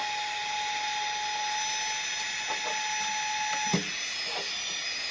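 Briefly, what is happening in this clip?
Electric heat gun blowing hot air steadily, a fan hiss with a high whistle.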